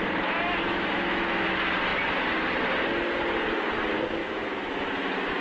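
Off-road vehicle engine running steadily under a constant rushing noise.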